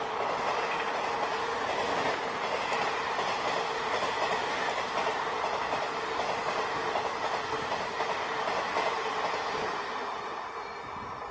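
Duronto Express passenger coaches passing close by at speed: a loud rush of wheels on rail with a rapid clickety-clack over the rail joints, fading toward the end.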